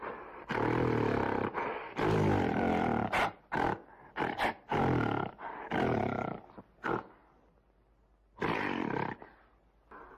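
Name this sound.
gorilla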